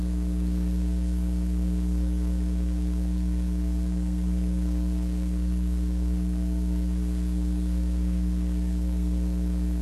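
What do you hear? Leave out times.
Steady electrical mains hum with its stack of overtones over a faint hiss.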